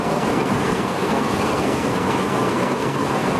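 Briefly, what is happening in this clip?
Strong wind buffeting the microphone: a steady, loud rushing noise with no breaks.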